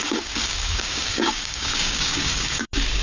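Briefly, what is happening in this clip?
Shredded vegetables and garlic sizzling in hot oil in an aluminium wok, a metal spatula scraping and clicking against the pan as the food is stirred.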